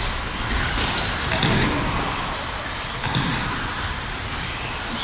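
1/10-scale brushless electric RC buggies racing, their motors giving short whines that rise and fall as they accelerate and brake, with voices in the background.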